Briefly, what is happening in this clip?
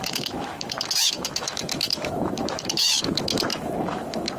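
Arctic terns giving harsh, rapid chattering alarm calls overhead, broken several times by drawn-out screeches, as they dive-bomb an intruder at their nesting colony.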